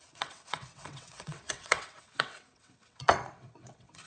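Knife cutting through a baked yeast doughnut on a parchment-lined metal sheet pan: a run of crisp strokes about every half second, with one louder knock a little past three seconds in.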